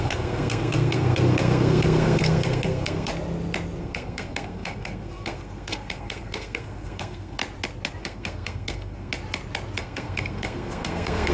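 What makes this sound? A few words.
clicking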